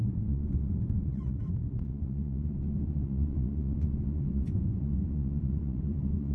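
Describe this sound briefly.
Steady low rumble of a jet airliner's engines and airflow heard inside the passenger cabin in flight, with a few faint ticks.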